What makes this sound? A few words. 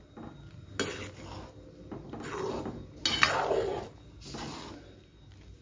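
ladle stirring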